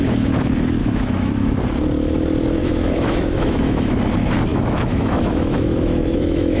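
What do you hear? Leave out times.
Kawasaki KX450 four-stroke single-cylinder dirt bike engine running as it is ridden along a dirt trail, its pitch rising and falling with the throttle.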